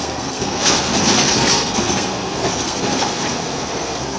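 Inside a Scania L94UB Wright Solar single-decker bus on the move: steady engine and road noise, with a burst of loud rattling and clattering from the body and fittings about a second in.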